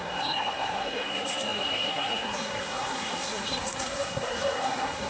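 A group of people singing together in unison, holding long notes, most likely the national anthem sung during a flag salute.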